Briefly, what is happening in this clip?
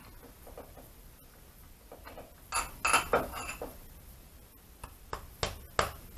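Light metallic clicks and knocks from handling a warmed piston at the connecting rod of an Ariel motorcycle engine.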